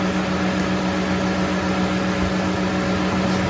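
Steady low electrical or mechanical hum with a constant hiss: room tone, with no other sound standing out.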